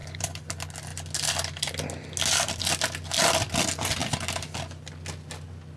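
Foil wrapper of an Upper Deck hockey card pack being crinkled and torn open, a run of dense crackling that is loudest about halfway through and dies away near the end.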